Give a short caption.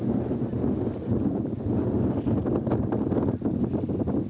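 Wind buffeting the microphone outdoors, rising and falling in gusts.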